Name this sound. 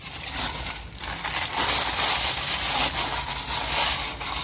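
chewing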